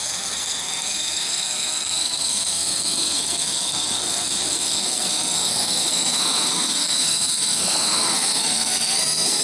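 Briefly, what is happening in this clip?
Electric RC model helicopter running: a high motor whine with rotor hiss as it lifts off and climbs.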